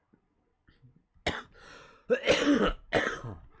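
A person coughing in a fit of about four coughs, starting about one and a half seconds in, the loudest near the middle.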